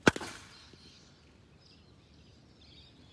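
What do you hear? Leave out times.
Cricket ball cracking off the bat in practice nets.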